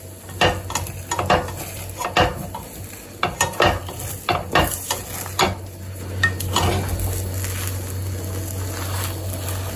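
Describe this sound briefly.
Food sizzling in a frying pan while it is stirred, with an occasional knock of the utensil.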